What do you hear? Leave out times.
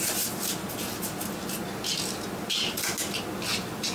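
Kitchen knife cutting celery into strips on a cutting board: scattered, irregular cuts and light taps of the blade against the board. A faint steady hum runs underneath.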